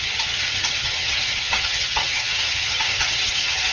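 Cabbage-and-meat cutlets frying in oil in a pan: a faint, steady sizzle with a few small scattered pops.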